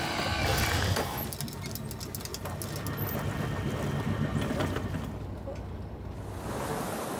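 Sailing yacht under way in light wind: a steady low rumble of the boat and water, with a sharp knock at the start, another about half a second in, and a run of light clicks just after.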